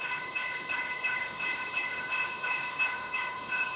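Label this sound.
crossing bell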